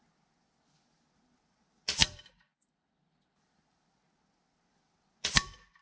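Two shots from a Hatsan 6.35 mm break-barrel air rifle, heard from the target end: two sharp cracks with a short tail, about three seconds apart, each a pellet striking the paper target.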